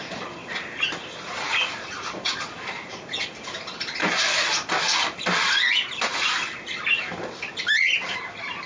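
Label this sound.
hand brush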